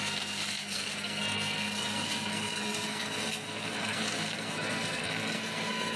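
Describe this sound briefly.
Kraffter tractor-mounted forestry mulcher running steadily, its PTO-driven rotor whirring as it chews through dry brush and small branches, over the steady hum of the tractor engine under load.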